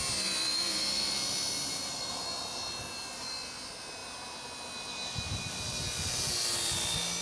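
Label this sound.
RC helicopter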